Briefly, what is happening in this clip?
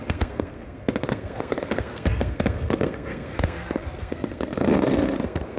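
A fireworks display: aerial shells launching and bursting in quick, continuous succession, with bangs and crackling all through. Crowd voices sound under the explosions.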